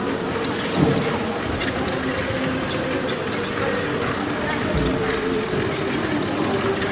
Installation of small mechanical figurines that dance and pray around a nativity. A class of children walks in during the recording.
28 October 2009, 15:54